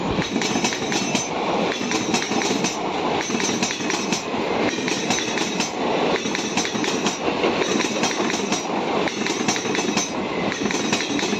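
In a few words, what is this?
train wheels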